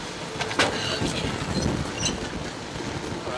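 A sharp mechanical knock about half a second in, with a few lighter clicks and rattles, from a Slingshot ride's two-seat capsule as it settles at its loading platform at the end of the ride.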